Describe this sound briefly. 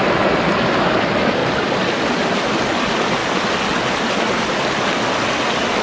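Small rocky stream running and splashing over stones in a steady rush of water.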